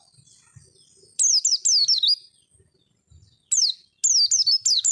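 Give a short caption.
White-eye (pleci) singing.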